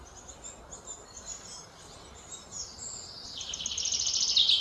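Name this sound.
birds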